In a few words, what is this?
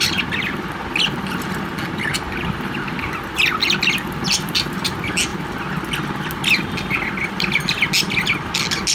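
budgerigar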